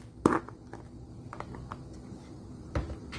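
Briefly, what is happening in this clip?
Plastic pudding cups with snap-on lids being handled and set down: a handful of sharp plastic clicks and crinkles.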